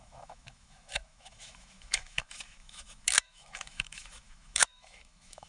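Crosman 1322 multi-pump pneumatic .22 pellet pistol being pumped twice by hand: a string of sharp clicks and clacks from its pump lever, the loudest about three and a half and four and a half seconds in.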